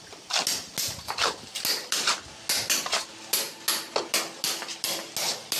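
Steel shovel scraping and clanking on a concrete floor as a gravel-and-cement mix is turned by hand: a run of sharp, gritty strikes, settling into about three a second.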